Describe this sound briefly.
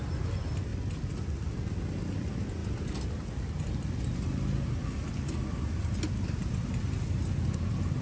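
Street traffic noise: a steady, loud low rumble of passing engines, with a few faint clicks and clatters over it.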